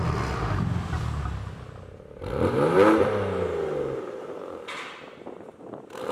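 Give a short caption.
BMW F82 M4's twin-turbo inline-six (S55) revved while standing, through a Fi Exhaust valvetronic cat-back with catless downpipe. A few long revs rise and fall.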